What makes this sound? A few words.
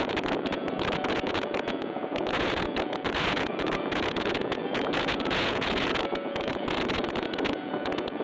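wind noise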